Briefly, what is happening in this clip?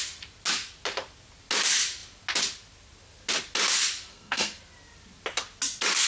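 Marushin/Cybergun Five Seven CO2 gas-blowback airsoft pistol firing single shots through a chronograph.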